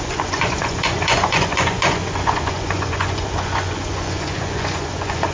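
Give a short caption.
Chicken wings frying in hot oil: a steady sizzle with scattered crackles and pops.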